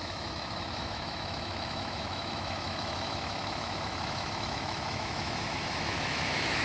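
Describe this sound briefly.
Scania 124 420 truck with open sidepipe exhaust and its straight-six diesel driving off with a loaded-down tipper trailer.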